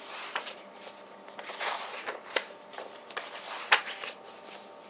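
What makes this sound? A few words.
paper pages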